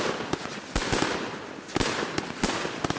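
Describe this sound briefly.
Fireworks going off.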